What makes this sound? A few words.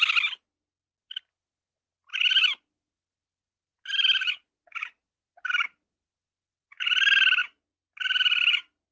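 ferret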